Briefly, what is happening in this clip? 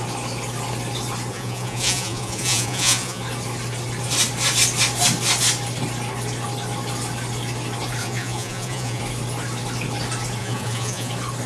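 Aquarium water running and trickling over a steady low hum from the tank's filter.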